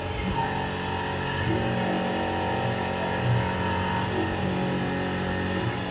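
Steady low electrical hum with several steady tones, and a few faint soft bumps from handling, one a little past halfway.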